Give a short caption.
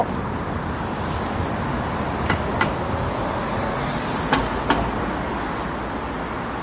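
Outdoor street ambience: a steady low rumble of road traffic.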